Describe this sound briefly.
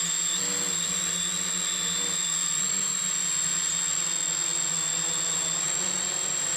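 Multirotor drone's brushless motors and propellers buzzing steadily in flight, heard up close from a camera mounted on the frame, the pitch wavering slightly up and down now and then. A steady high whine runs over it.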